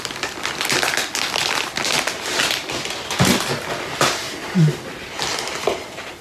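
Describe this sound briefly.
Crinkly silver foil wrapping being handled, crumpled and pulled open by gloved hands, giving a dense crackling rustle through most of the stretch.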